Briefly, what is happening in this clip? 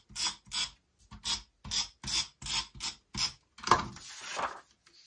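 Sheets of scrapbook paper handled on a cutting mat.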